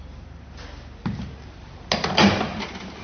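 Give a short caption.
Espresso portafilter and tamper handled on a metal tamping station: about five sharp metallic knocks and clunks.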